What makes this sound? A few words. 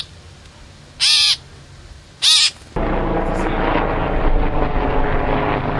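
bird, aircraft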